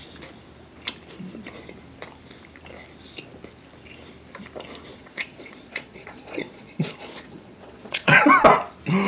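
A man chewing a mouthful of pizza with his mouth closed: soft, scattered wet clicks and smacks. Near the end comes a loud, short burst of his voice, then a second, shorter one.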